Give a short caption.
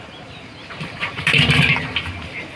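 Live spotted snakeheads flopping in a plastic basin.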